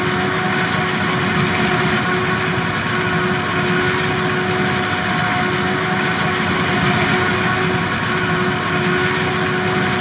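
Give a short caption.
Silage-harvest farm machinery running steadily at constant speed.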